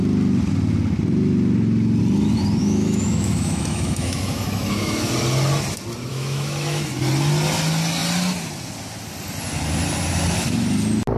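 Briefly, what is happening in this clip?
Off-road vehicle engine revving and straining.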